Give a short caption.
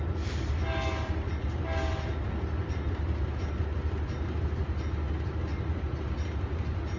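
Diesel locomotive running down the track. The engine is a steady low drone heard inside the cab.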